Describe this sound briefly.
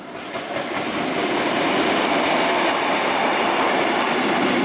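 Horn of a Tait 'Red Rattler' electric train: a long chord blast.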